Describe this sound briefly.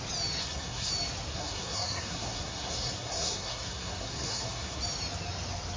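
Birds chirping.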